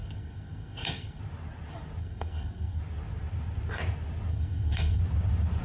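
Kitchen knife cutting a peeled potato on a plastic cutting board: four sharp knocks as the blade goes through and strikes the board, in two pairs about a second apart. A low hum underneath grows louder in the second half.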